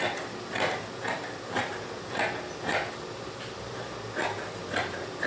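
Fabric scissors cutting through thin knit (jersey) fabric on a table, the blades closing in repeated snips about two a second.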